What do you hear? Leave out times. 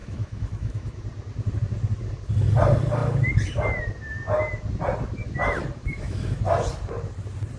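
Young cockatiel mimicking sounds: short harsh bark-like calls in irregular bunches, mixed with brief whistled chirps and little up-and-down glides. A steady low hum runs underneath.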